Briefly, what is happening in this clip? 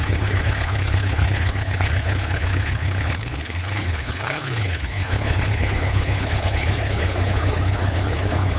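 Honda Nighthawk 750's air-cooled inline-four idling steadily after a cold start, heard close to its chrome muffler.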